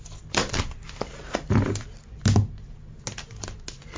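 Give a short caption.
Trading cards and hard plastic card holders handled on a tabletop.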